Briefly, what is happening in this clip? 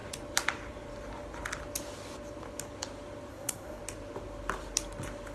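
Small wooden pattern-block pieces clicking and tapping against each other and the wooden tray as they are picked up and set in place: a dozen or so light, irregular clicks.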